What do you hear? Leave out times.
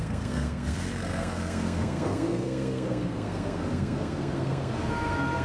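Ferrari V8 sports car engines running at low speed as the cars roll past one after another.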